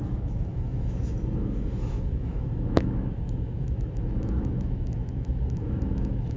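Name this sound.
ambient rumble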